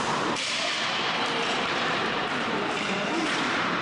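Hockey game sound in a rink: a steady noisy hiss with a few sharp knocks, and voices underneath.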